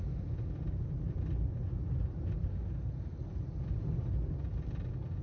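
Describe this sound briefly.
Nissan March (Micra) driving, heard from inside the cabin: a steady low rumble of engine and road noise that barely changes.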